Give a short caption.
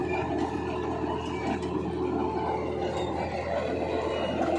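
Tractor engine running steadily as it tows a brick-making machine, its mould wheel turning and laying bricks.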